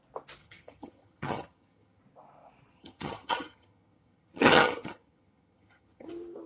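Scattered knocks, clicks and clatter of items and fittings being handled at a deli display case, with one louder, longer clatter about four and a half seconds in.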